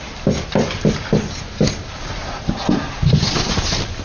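Marker writing on a whiteboard: a string of short, irregular taps and strokes as the pen meets the board.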